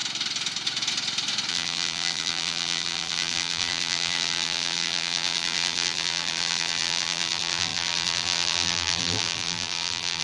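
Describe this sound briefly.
The 5 hp engine of a Kamco KR120 walk-behind power reaper running steadily under load as the machine cuts standing paddy.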